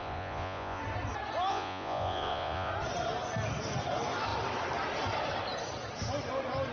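A basketball being dribbled on a hardwood gym court, with irregular thumps, under crowd chatter echoing in a large hall.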